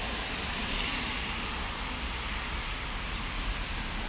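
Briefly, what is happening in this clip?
Steady traffic noise from cars on a rain-wet road: tyres hissing on the wet asphalt over a low engine rumble.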